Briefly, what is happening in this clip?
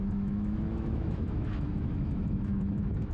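BMW E46 330Ci's 3.0-litre straight-six, fitted with an M50 intake manifold, pulling hard through an autocross run.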